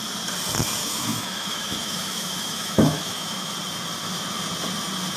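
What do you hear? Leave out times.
Large vertical band saw running and cutting crosswise through a log: a steady high hiss with a constant high whine. A few short knocks of wood are heard now and then.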